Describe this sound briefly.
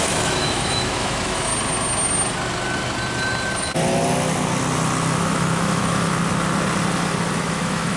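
Heavy diesel road traffic of buses and trucks, with engines running steadily.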